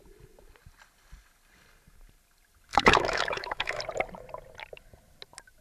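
Lake water lapping and sloshing around a camera held at the surface, then about halfway through a sudden loud splash and rush of water that fades over a second or so.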